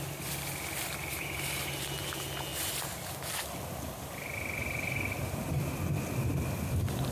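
Two long, high pulsing trills from a small calling animal in the field, over a steady low rumble. From about five and a half seconds in, a low, gusty rumble swells and grows louder toward the end.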